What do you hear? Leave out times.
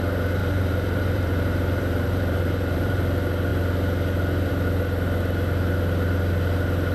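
Single-engine light aircraft's engine and propeller droning steadily at constant power, heard inside the cockpit.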